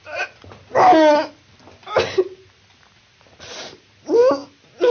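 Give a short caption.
A person sobbing: irregular bursts of gasping breaths and shaky, wavering cries.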